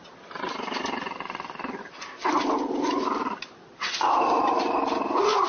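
Small dog growling in play as it tugs a ring toy held by a person's hand: three long growls, the last the loudest.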